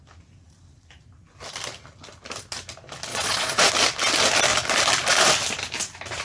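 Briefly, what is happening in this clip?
Packaging crinkling as it is handled: a plastic zip pouch and paper. A short sharp rustle comes first.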